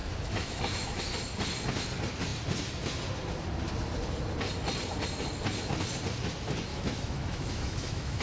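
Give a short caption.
Freight cars of a Union Pacific manifest train rolling past steadily, their steel wheels clattering over the rail joints and the diamond crossing with the BNSF line.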